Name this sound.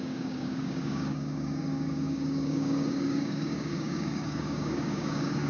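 tractor engine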